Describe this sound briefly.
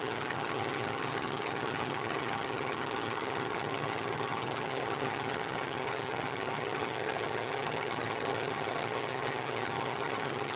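8 mm film projector running: a steady mechanical clatter from the film advance over a constant hum.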